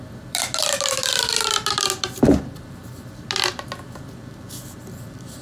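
Pink plastic pop tube fidget toy being stretched, its ribbed sections popping open in a rapid rattling run of clicks for about a second and a half, with a whistling tone that falls in pitch. A shorter burst of pops comes a second or so later.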